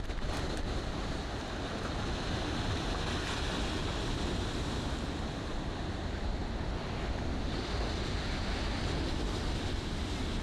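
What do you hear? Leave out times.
Sea waves washing onto a shingle beach.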